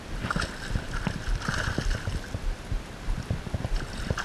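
Irregular water splashing and sloshing as a hooked fish thrashes at the surface close by, with wind rumbling on the microphone.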